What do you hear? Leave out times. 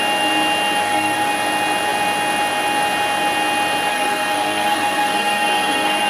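6040 CNC router's Z-axis stepper motor whining steadily as it drives the spindle head upward on its lead screw during a jog to check the spindle's travel with a dial indicator. The whine starts just as the move begins and holds at a steady pitch over a constant electrical hum.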